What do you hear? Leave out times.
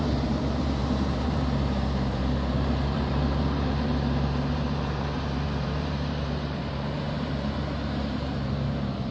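JCB backhoe loader's diesel engine working under load.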